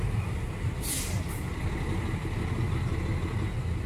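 Race truck's heavy diesel engine running with a loud, steady low rumble, just after a burnout. About a second in comes one short, sharp hiss of air, like an air brake releasing.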